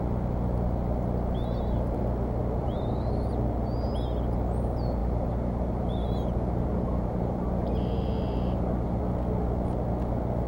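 Steady outdoor background rumble and hiss, with about six faint, short chirping bird calls spread over the first two-thirds and one brief buzzy call near the end.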